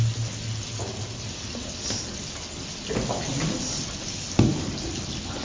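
Water running and trickling in a stone baptismal font, a faint steady splashing hiss, with low murmurs and a single short knock a little past the middle.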